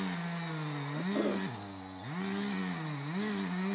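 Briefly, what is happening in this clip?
Two-stroke chainsaws cutting into large tree trunks at full throttle, the engine note dipping and recovering as the chain loads up in the wood.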